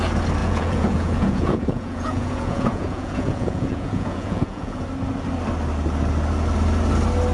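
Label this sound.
excavator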